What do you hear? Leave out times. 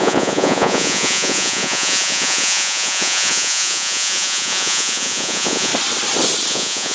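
Steam locomotive letting off steam: a loud, steady hiss throughout.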